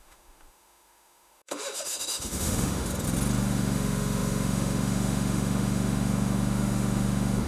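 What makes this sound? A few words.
lawn mower engine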